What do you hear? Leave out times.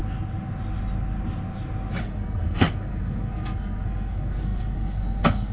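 AVG Stadtbahn tram-train running along the track, heard from the driver's cab.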